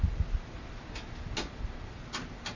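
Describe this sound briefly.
Screws and hand tools being worked at a truck's grille.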